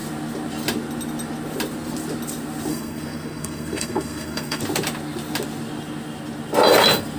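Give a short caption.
Small metallic clicks and clinks from a hand-turned threaded-rod screw press as it pushes the shaft out of an e-rickshaw motor's magnet rotor, over a steady low hum.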